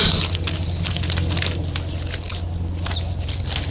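Trapped house sparrows moving inside a wire-mesh funnel trap, heard as a brief rustle at the start, then scattered light clicks and scuffs over a steady low hum. The audio is sped up to double speed.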